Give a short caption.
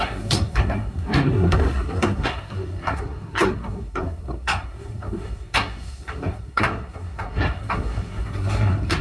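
Paternoster lift running through its machinery pit: frequent irregular knocks and clicks over a steady low rumble.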